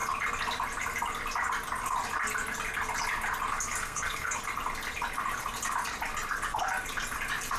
Povoa Das Leiras, Portugal, waterpipe - waterpipe
stereo microphone inside a concrete waterpipe, world listening day, recorded together with Ginte Zulyte
18 July 2012, 14:45